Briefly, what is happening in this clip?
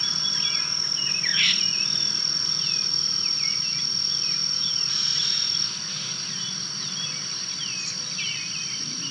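Evening outdoor ambience: a steady high-pitched insect trill under scattered short bird chirps.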